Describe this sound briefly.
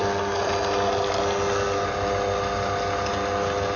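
Kuvings C7000 slow juicer with a low motor hum.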